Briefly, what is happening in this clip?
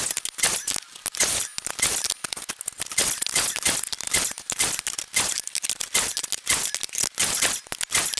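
Small pieces of wood clicking and clattering against each other and the worktop as they are handled: a dense run of rapid knocks.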